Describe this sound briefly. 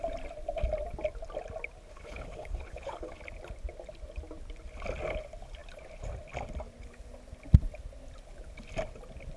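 Underwater sound picked up through an action camera's waterproof housing: a steady hum with a fainter high tone, bubble and water noise, and scattered knocks and clicks.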